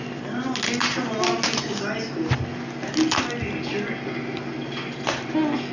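Handling noise of a disposable diaper being fitted onto a plastic baby doll: paper-and-plastic rustling with a few sharp taps, about a half and three seconds in and again near the end.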